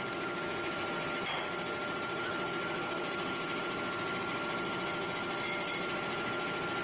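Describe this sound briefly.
Forging machinery running steadily: a constant mechanical drone with a steady high whine over it. A few light metallic clinks sound now and then.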